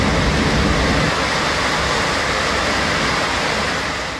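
Loud steady rush of air inside an Airbus A321 cabin in flight, from the large hole blown in the fuselage by the on-board explosion. It fades out near the end.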